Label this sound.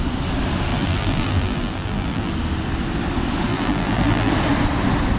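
road traffic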